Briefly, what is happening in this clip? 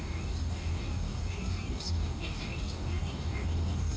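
Small birds chirping and twittering in many short, quick notes, faint over a steady low rumble.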